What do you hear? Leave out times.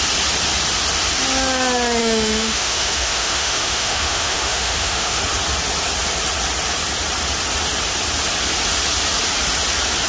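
Heavy rain falling steadily.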